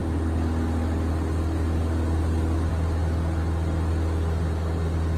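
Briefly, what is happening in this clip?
Single-engine piston light aircraft's engine and propeller running at a steady power setting, heard from inside the cockpit as a constant deep drone.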